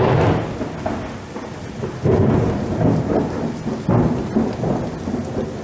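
A low, rushing rumble that swells up three times, about two seconds apart, and slowly fades.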